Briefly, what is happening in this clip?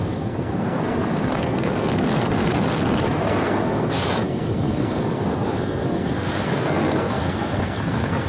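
Wind rushing loudly over the microphone while riding in the open on the back of a moving truck.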